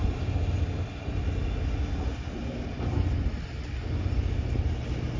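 A heavy engine running steadily, a low even hum.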